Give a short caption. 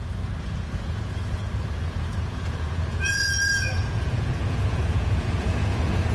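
Diesel-hauled passenger train pulling in slowly.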